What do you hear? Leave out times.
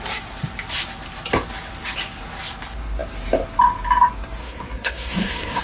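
Sliced garlic frying in oil in a stainless-steel pan while chopsticks stir it, tapping and scraping against the pan. Light clicks and taps come first.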